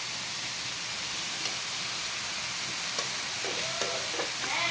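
Leafy greens frying in a hot pan with oil, a steady sizzling hiss, with a couple of faint clicks.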